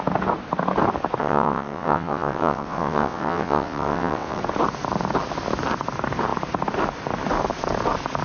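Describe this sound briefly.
Wind buffeting the microphone outdoors: a loud, uneven rushing noise that swells and dips all the way through, with no steady tone.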